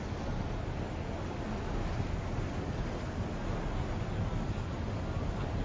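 Steady rumbling wind noise on the microphone, with no distinct events.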